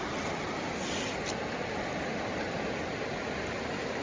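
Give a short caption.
Steady rushing of surf on a sandy beach.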